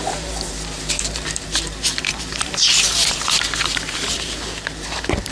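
Steady low hum from the podium microphones and public-address system, with scattered small clicks and knocks around the microphones and a few louder knocks near the end.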